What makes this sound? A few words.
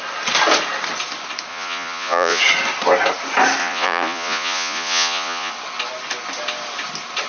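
handling noise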